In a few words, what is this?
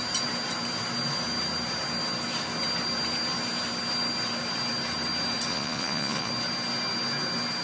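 machinery hum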